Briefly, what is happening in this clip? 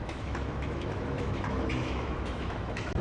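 Steady low rumble of road traffic, with light clicks scattered through it.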